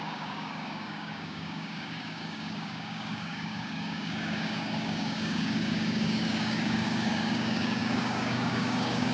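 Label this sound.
aircraft engine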